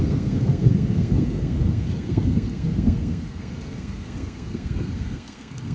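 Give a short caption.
Torrential rain pouring down.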